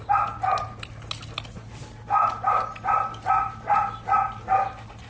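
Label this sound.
dog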